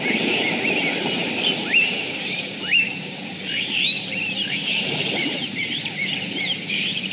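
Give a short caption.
Many small birds chirping and calling over a steady high hiss, with a few soft washes of broad noise in between.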